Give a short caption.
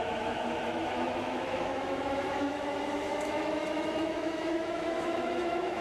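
Electric train motor whine: several tones that climb slowly and steadily in pitch as the train picks up speed.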